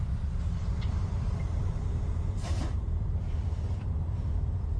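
A short burst of air hissing from a tire inflator chuck on an air hose fed from a semi truck's air lines, about two and a half seconds in, with fainter puffs after it. Under it, a steady low rumble of the truck idling.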